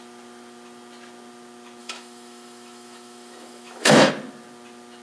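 Homemade ten-stage coil gun firing once at 100 volts on its IGBT stages: a single sharp bang about three and a half seconds in with a short ringing tail, after a faint click, over a steady electrical hum.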